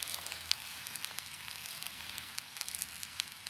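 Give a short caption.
Dry fallen leaves and twigs on a woodland floor rustling and crackling as they are stepped on and handled, with sharp snaps and clicks scattered throughout.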